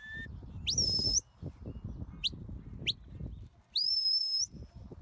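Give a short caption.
Shepherd's whistle giving working commands to a border collie: a series of shrill blasts, some sweeping sharply up and held, a few quick short flicks, and two lower short notes. A low rumble runs underneath.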